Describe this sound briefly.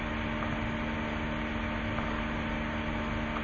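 Steady low electrical hum with a faint even hiss: the background noise of the recording, with no speech.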